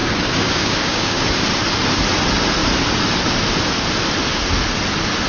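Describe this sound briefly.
Steady rush of wind and small waves breaking on a sandy shore, with gusts buffeting the microphone as a low rumble.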